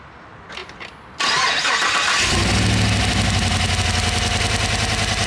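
A 2015 Chevrolet Silverado's 5.3-litre V8 is cranked by the starter about one and a half seconds in, catches about a second later, and then runs steadily. The engine has a known dead misfire on cylinder one.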